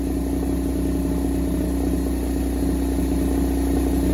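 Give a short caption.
V-twin motorcycle engine.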